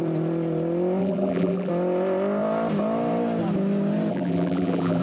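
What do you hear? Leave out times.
Renault Clio Williams Group A rally cars' 2.0-litre 16-valve four-cylinder engines revving loudly through corners, the pitch climbing and dropping again and again with throttle lifts and gear changes.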